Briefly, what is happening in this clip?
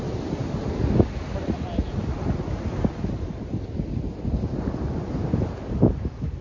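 Ocean surf breaking and washing up a sandy beach in repeated swells, with wind buffeting the microphone.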